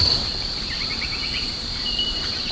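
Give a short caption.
Steady high-pitched insect trill.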